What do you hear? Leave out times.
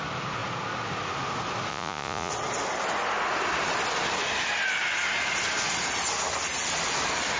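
Electric-locomotive-hauled RegioJet passenger train passing at speed.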